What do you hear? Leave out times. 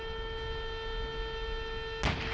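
M1 Abrams tank running, its gas-turbine whine and track noise gliding up and down in pitch as it drives by. After a cut there is a steady whine.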